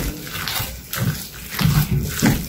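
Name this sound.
meat mixing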